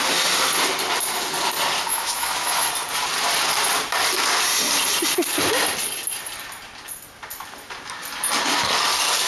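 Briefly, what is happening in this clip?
Small toy RC truck's electric motor and gears whirring in stop-start bursts, with its plastic wheels and body clattering on a tile floor.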